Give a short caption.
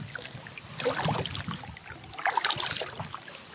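Kayak paddle strokes through calm creek water.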